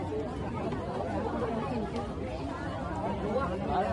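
Many people talking at once in a crowd: continuous overlapping chatter, with no single voice standing out.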